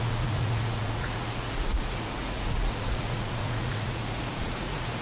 Unnamed Road, Schwetzingen, Deutschland - Schlossgarten Schwetzingen
Schritte im Kies, Rauschen des Windes in den Blättern der Bäume, Vogelgezwitscher. Morgenstimmung.